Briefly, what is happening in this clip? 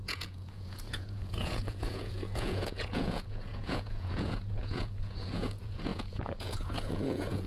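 Biting and chewing a bar of packed shaved ice soaked in passion fruit juice: a dense run of sharp, crackly crunches.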